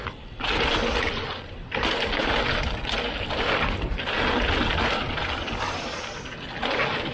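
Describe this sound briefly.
Mountain bike riding down a rough dirt trail: tyres running over loose dirt and the bike rattling and knocking over bumps, with rumbling wind noise on the body-mounted microphone. The loudness surges and dips with the terrain.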